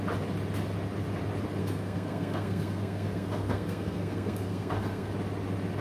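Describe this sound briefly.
Indesit IDC8T3 condenser tumble dryer running with a steady hum and scattered sharp clicks and knocks.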